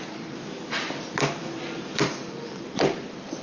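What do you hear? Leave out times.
Toothpaste slime squeezed and kneaded by hand, giving sharp popping clicks as trapped air bursts.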